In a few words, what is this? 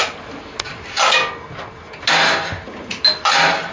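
clinking objects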